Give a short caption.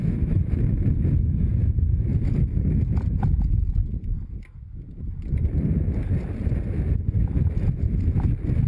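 Mountain bike descending a rough dirt trail at speed, heard through a helmet camera: a dense, steady rumble of wind on the microphone, tyres on dirt and the bike rattling, with a few sharp clicks.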